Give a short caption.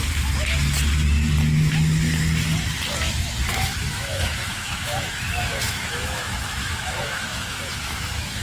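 Outdoor ambience: wind rumbling on the phone's microphone, with faint voices in the distance.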